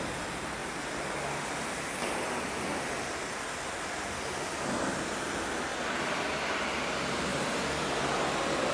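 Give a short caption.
High-pressure washer jet spraying water onto an auto rickshaw's wheel and underbody: a steady hiss of spray.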